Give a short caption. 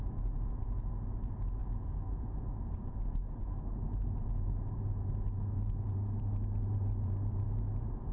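Audi S4 B9 Avant's V6 engine heard from inside the cabin at highway speed: a steady drone over tyre and road noise.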